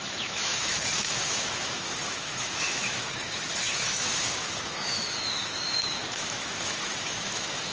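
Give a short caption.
Dry grass being cut and pulled by hand and gathered into a bundle.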